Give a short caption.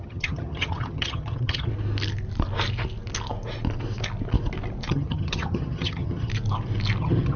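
Close-up chewing and wet mouth clicks of someone eating rice and chicken curry by hand, with fingers squishing the rice and gravy on the plate.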